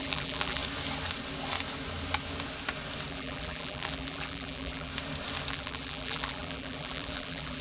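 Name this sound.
frying rice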